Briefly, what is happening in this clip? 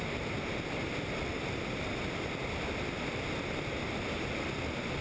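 Helicopter in flight heard from on board: a steady, even rushing noise of engine, rotor and wind against the microphone, with faint thin high tones over it.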